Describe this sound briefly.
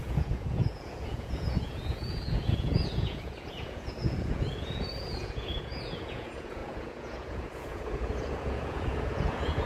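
Outdoor street ambience.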